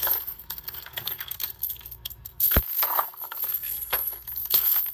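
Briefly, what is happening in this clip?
Heavy steel lifting chain rattling and clinking against an engine block as it is unwrapped and pulled off.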